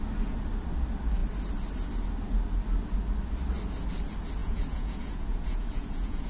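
Pencil scratching on graph paper in runs of short strokes as lines are drawn, over a low steady rumble.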